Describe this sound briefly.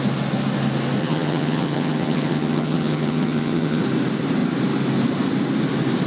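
Robinson R44 helicopter in flight, heard from inside the cabin: the steady hum of engine and rotors with rushing airflow, unchanging throughout.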